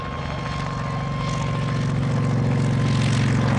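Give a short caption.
Kamov Ka-26 helicopter's twin radial piston engines and coaxial rotors running, growing steadily louder as it comes in low.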